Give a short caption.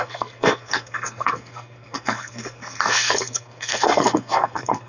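Foil trading-card packs and a cardboard box being handled and unpacked: an irregular run of crinkles, rustles and light taps with short gaps between.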